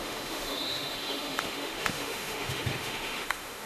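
Countertop electric oven running with a low steady hum and a few faint clicks, its bottom heating element just switched on.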